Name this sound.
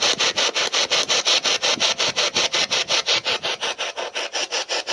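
spirit box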